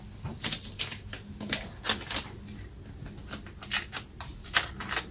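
Trading cards being handled and slid against the plastic pockets of a card-collector's binder: a faint run of light, irregular rustles and clicks of card on plastic sleeve.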